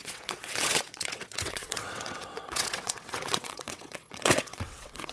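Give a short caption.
White plastic FedEx shipping bag crinkling and rustling as it is handled and opened, with irregular crackles and a few louder crunches.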